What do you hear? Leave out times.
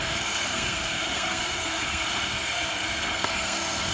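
Motor-driven capstan winch running steadily as it hauls rope, hoisting a load up a tower.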